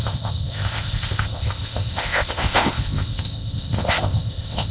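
Scattered light clicks and scrapes of a serpentine belt and a breaker bar on the belt tensioner as the tensioner is levered forward to slacken the belt, over a steady high chirring of insects.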